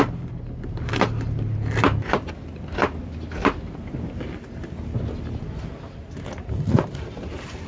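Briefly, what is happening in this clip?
Kitchen knife chopping bitter gourd and yardlong beans on a plastic cutting board.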